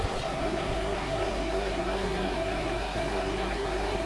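Steady background hiss and electrical hum with a constant low tone, and a faint knock about a second in.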